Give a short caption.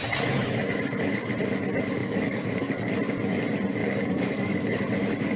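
Supercharged engine of a 1957 Chevy pro street car idling steadily, with a constant high whine over the engine note.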